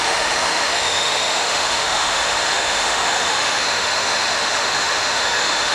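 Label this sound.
belt sander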